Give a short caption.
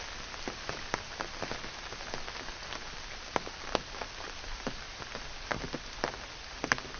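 Steady rain falling, with many irregular, sharp drop ticks close by.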